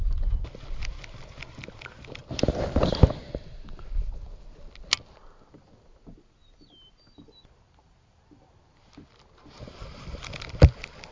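Water sloshing and lapping against a fishing kayak's hull, with scattered sharp clicks and knocks from handling a baitcasting rod and reel; it goes quieter for a few seconds past the middle, then busier again near the end.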